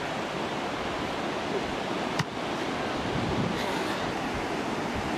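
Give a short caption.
Ocean surf breaking and washing onto a beach in a steady rush.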